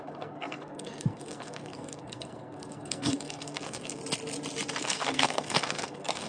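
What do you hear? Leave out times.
Foil trading-card pack wrapper being torn open and crinkled by hand.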